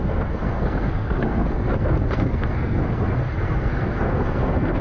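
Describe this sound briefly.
Steady wind buffeting the microphone of a camera riding along on a racing bicycle at race speed: a loud low rumble with a hiss above it.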